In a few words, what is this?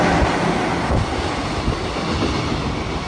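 freight train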